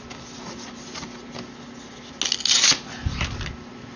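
Pokémon vending card sheets being handled: a few faint rustles, then a sharp papery rustle lasting about half a second a little past halfway, followed by a soft low bump.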